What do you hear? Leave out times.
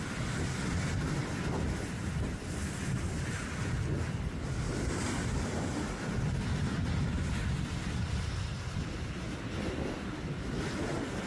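Ocean surf breaking and spraying against shoreline rocks, with wind buffeting the microphone as a low rumble.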